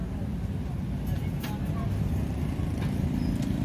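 A steady low rumble of background noise, with a few faint clicks.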